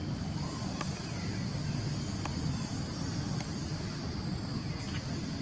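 Forest ambience: a steady, high-pitched insect drone with low wind rumble on the microphone, and a few faint clicks.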